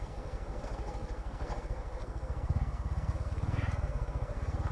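Motorcycle engine running at low speed, a steady low pulsing exhaust beat.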